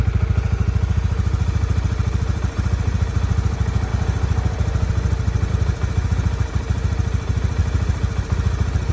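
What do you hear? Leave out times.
Honda Winner X's DOHC single-cylinder engine idling steadily, not revved, heard close up at the engine.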